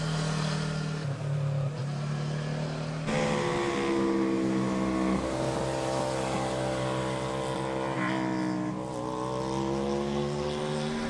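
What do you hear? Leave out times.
Sport motorcycles, the first a Yamaha YZF-R3, passing through a tight hairpin one after another. Each engine's pitch rises and falls as the rider backs off, downshifts and accelerates out of the turn. The sound changes abruptly a few times as one pass gives way to the next.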